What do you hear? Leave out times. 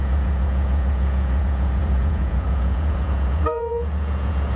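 KiwiRail DL-class diesel-electric locomotive idling close by.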